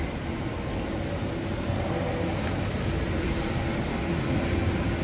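Steady low background rumble of a large hall with no distinct events, and a faint high whistle about one and a half seconds in.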